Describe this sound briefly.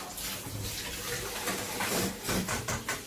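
Cooking at a stovetop pot of broth: a steady watery hiss.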